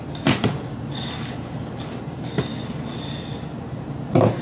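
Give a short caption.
Kitchen utensils and containers being handled: four knocks.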